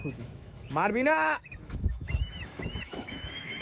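A man's drawn-out, rising vocal call about a second in, followed by a series of short, high whistling calls from a large brown bird of prey, the last one held longer as the bird lands on his head.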